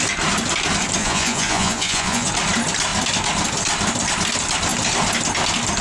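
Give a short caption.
Old Ruston Hornsby horizontal single-cylinder stationary diesel engine running steadily, its heavy flywheel turning, with a rapid, even metallic clatter.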